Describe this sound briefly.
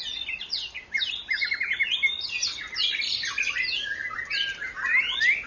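Many caged songbirds chirping, trilling and whistling at once, their calls overlapping in a dense, continuous chorus.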